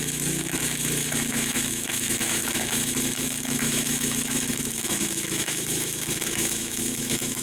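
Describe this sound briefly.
Shielded metal arc (stick) welding arc burning on steel plate: a continuous dense crackle and spatter.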